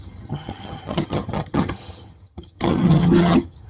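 A cardboard shipping box being opened by hand, its packing tape and flaps scraping and rasping in irregular strokes, with a louder, denser scrape about three seconds in.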